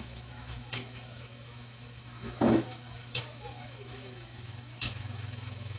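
Metal kitchen tongs clicking and knocking against a nonstick pan four times as shrimp are turned, over the faint sizzle of the shrimp frying in butter.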